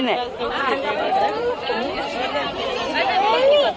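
A group of women chattering, several voices talking over one another at once.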